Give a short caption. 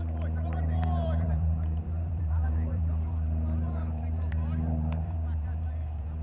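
A steady low engine hum runs throughout, with faint distant voices and short clicks over it.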